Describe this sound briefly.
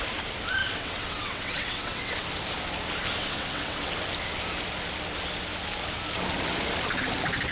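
Steady outdoor hiss like running water, with a few short high animal calls early on.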